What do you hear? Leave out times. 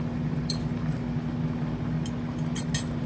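Someone eating quietly with a spoon.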